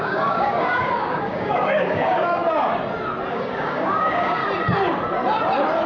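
Many voices talking and calling out over one another, an unintelligible chatter of spectators in the stands.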